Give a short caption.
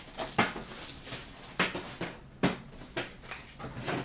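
Hands handling trading cards, foil packs and a metal Upper Deck hockey card tin.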